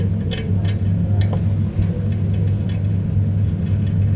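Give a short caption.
Scattered light clicks and ticks of a wing nut and metal washer being fitted and hand-tightened onto a toilet's close coupling bolt under the ceramic cistern, over a steady low hum.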